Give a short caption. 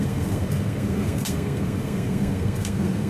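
Steady low hum of running refrigeration machinery in a cold room, with a few faint sharp clicks.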